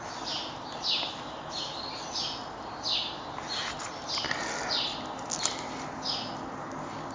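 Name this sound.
bird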